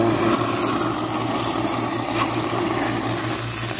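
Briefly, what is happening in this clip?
Hamburger patties sizzling on a propane grill.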